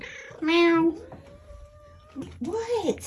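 Cats meowing close by: a short, steady meow about half a second in, then a meow that rises and falls near two and a half seconds in.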